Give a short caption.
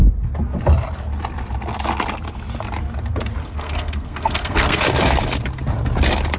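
Handling at the open front door of a parked car: rustling, clicks and knocks as things are set inside.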